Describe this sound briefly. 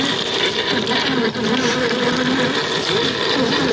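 A Redcat Gen 8 RC crawler's 16-turn 5-slot Team Brood brushed motor and drivetrain whining faintly as the truck creeps along at very low speed, the pitch wavering up and down with the throttle.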